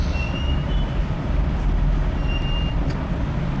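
Steady low background rumble, with two faint, brief high whistling tones about half a second and two and a half seconds in.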